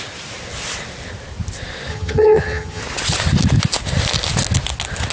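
A pony's hooves stepping on dry dirt: a run of irregular thuds and clicks through the second half, after a brief vocal sound.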